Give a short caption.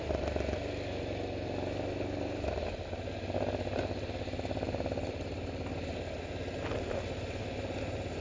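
Motorcycle engines running at low revs, a steady even drone with a few light knocks.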